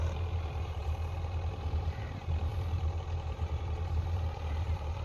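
Belarus 510 tractor's diesel engine running steadily while it pulls a loaded potato planter through the rows.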